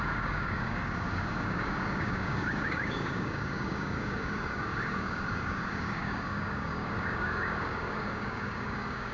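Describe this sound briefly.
Steady engine and road noise of a motor scooter riding slowly through congested city traffic, with other motorcycles and cars running close by. The rumble swells a little now and then but never stops.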